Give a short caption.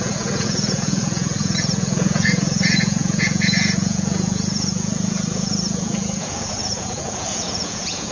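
Outdoor wildlife ambience.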